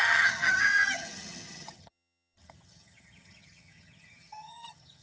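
A rooster crowing loudly and harshly for about two seconds, then a short faint call near the end.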